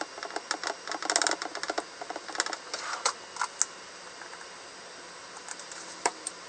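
A spoon stirring and mashing soft tofu in a ceramic gratin dish, clicking and scraping against the dish. It goes quieter a little past halfway, with a couple of sharp clicks near the end.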